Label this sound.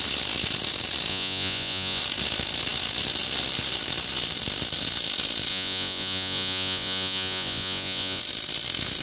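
welding arc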